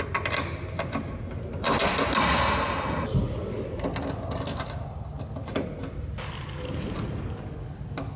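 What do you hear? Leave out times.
Small metal fittings clinking and clicking as a bolt is fitted through a steel cable's thimble and an aluminium bracket.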